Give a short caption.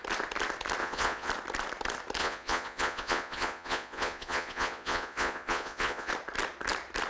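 Studio audience clapping in unison, the claps landing together on a steady, even beat.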